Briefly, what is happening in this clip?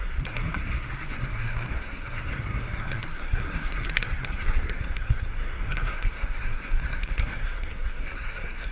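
Mountain bike rolling fast downhill on a loose gravel track: wind rumble on the handlebar camera, with a rattle and frequent clicks from stones and the bike. A steady high whir runs over it throughout.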